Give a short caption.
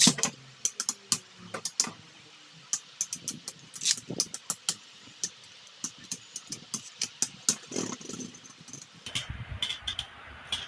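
Beyblade spinning tops clattering against each other and the plastic stadium wall: many sharp, irregular clicks and knocks.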